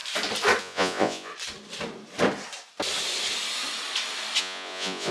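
Wooden chest of drawers being tilted and pushed across a hard floor by hand: a quick run of knocks and scrapes, then about three seconds in a steady hissing scrape starts suddenly and runs for over two seconds.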